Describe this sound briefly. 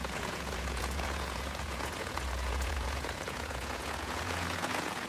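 Steady rain falling on a flooded concrete yard and garden plants: a dense, even hiss of drops splashing into standing water.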